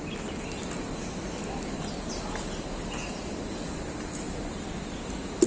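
Steady low outdoor background rumble with a few faint high chirps, and one sharp click near the end.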